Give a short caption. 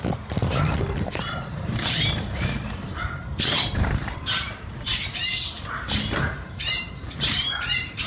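Small caged finch-like birds fluttering and flapping their wings against the cage, with frequent short, high chirps throughout.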